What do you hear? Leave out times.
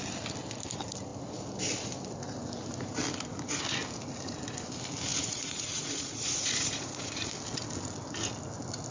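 Open wood fire crackling under a steady rush of flame.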